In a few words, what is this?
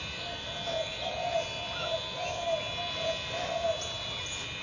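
background drone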